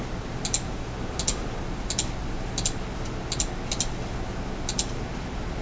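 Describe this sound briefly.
About ten faint, sharp clicks of a computer mouse button at irregular intervals, as editor tabs are closed one by one.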